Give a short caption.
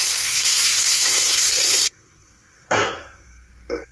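Butter melting and sizzling in a hot non-stick frying pan, stirred with a wooden spatula, with a few scrapes along the way.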